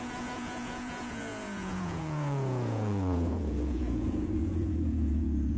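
Car engine revved at the throttle in the engine bay, held high, then falling back to idle between about one and a half and three and a half seconds in. It idles until the sound cuts off near the end, followed by a short beep.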